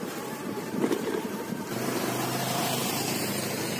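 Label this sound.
bicycle riding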